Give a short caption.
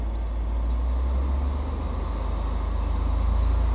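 Diesel shunting locomotive's engine running under power as the locomotive moves off along the yard tracks.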